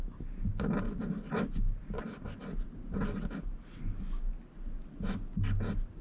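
Felt-tip marker writing on lined paper: a run of short pen strokes, irregularly spaced with brief pauses between them.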